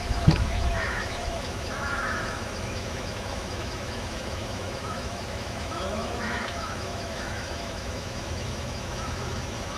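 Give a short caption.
Steady outdoor background hiss with scattered short chirps.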